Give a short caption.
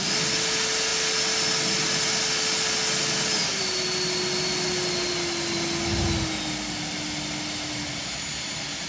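EGO 650 CFM cordless leaf blower driven by a retrofitted cheap BLDC motor controller.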